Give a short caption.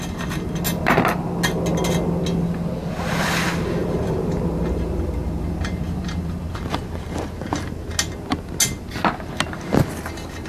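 Stainless steel wheel spokes clinking and rattling against the hub and rim as they are worked loose from a binding star hub.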